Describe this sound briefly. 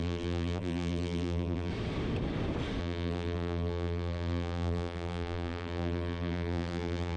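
Vintage Lisbon Remodelado tram running on its rails, heard from on board: a steady loud rumble of wheels and running gear with a few sharp clicks from the track.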